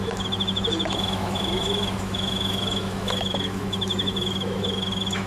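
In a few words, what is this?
cricket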